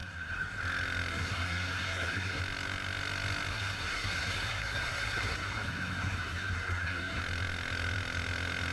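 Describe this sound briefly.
Racing kart engine running hard on track.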